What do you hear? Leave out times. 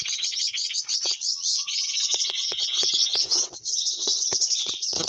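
Small birds chirping in fast, unbroken high-pitched twittering.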